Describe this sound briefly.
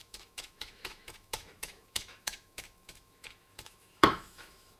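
Wooden tamper pounding shredded cabbage down in a stoneware crock.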